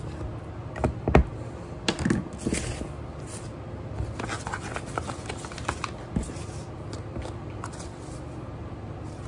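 Hands handling a small art card and a piece of brown paper on a wooden desk: paper rustling and sliding, with scattered clicks and knocks as things are picked up and set down, the loudest knock about a second in.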